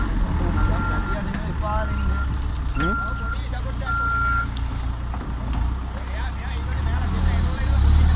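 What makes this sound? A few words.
reversing alarm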